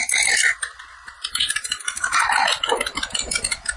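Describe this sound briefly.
Two metal spatulas chopping and scraping whipped cream and blueberries on the steel plate of a rolled-ice-cream cold plate: irregular taps and scrapes of metal on metal.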